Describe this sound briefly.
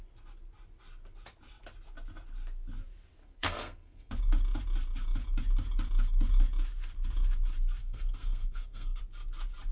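Hand-sanding a resin model part with sandpaper.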